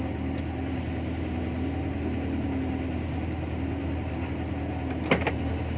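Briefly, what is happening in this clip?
An off-road 4x4's engine rumbling as it drives slowly along a rough dirt track.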